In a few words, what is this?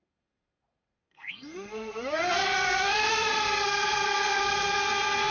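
drone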